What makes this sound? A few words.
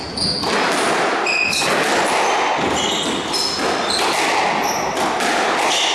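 squash ball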